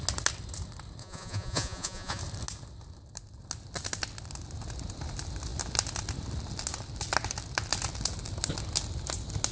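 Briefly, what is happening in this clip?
Wooden pallets and pine brush burning in an open fire, crackling with many sharp pops.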